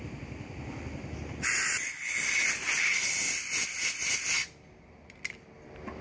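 A loud, even hiss of blowing air lasting about three seconds, starting and stopping abruptly, over a steady low machine hum. A single sharp click follows.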